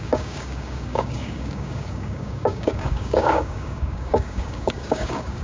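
Wooden spatula stirring steak pieces in a steaming cream sauce in a wide metal pan: irregular knocks of wood against the pan and meat, with short sloshing swells, over a steady low rumble.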